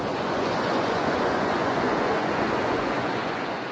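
Sea surf breaking on a beach: a steady wash of waves that swells in over the first second and eases slightly near the end.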